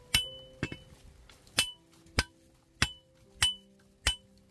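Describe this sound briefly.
A metal hand tool striking repeatedly.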